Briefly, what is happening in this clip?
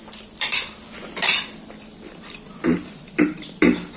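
A metal spoon and fork clinking and scraping against a ceramic plate while eating.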